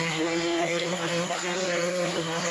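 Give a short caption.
Electric random orbital sander running on plywood, a steady motor hum whose pitch shifts up and down now and then.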